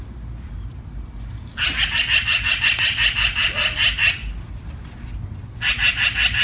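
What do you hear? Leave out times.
Magpie chattering.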